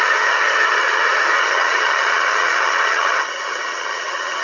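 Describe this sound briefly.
Radio receiver hiss on the 2-metre amateur band, with no station audible between transmissions.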